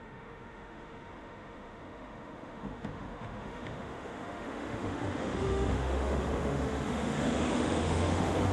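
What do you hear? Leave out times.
Road traffic.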